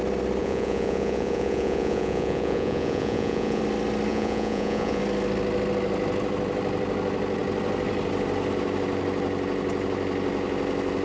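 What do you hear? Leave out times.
A large truck's engine running at idle, a steady mid-pitched drone.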